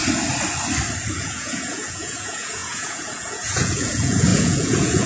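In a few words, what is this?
sea waves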